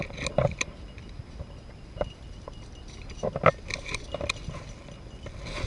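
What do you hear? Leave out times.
Dry leaf litter and twigs rustling and crackling in short, scattered cracks.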